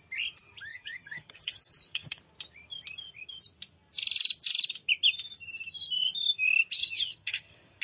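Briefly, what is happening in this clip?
Hill blue flycatcher (tledekan gunung) singing continuously: quick, varied phrases of high whistles and fast trills, broken by a few short pauses.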